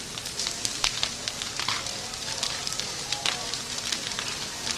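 Large saitō goma bonfire of wooden prayer sticks burning: a steady hiss of flame with frequent sharp crackles and pops from the burning wood.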